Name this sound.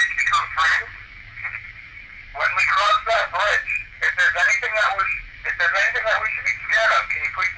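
voice recorder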